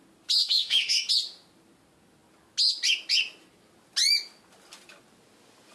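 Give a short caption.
Blue-winged leafbird singing.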